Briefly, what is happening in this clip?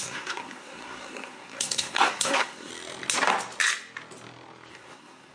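Two Beyblade spinning tops, Diablo Nemesis and Lightning L-Drago with metal fusion wheels, whirring in a plastic stadium and clashing repeatedly with sharp metallic clinks.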